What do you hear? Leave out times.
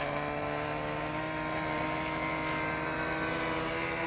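Radio-controlled model airplane's engine and propeller droning.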